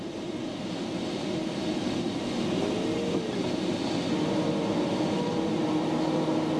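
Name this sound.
wind noise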